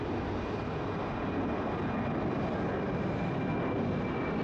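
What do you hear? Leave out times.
Boeing 737 twin jet engines at takeoff thrust, a steady loud roar through the takeoff roll and lift-off. A thin high whine drops slightly in pitch as the jet passes.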